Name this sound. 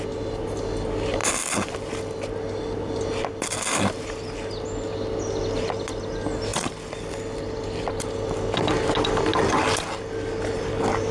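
welding arc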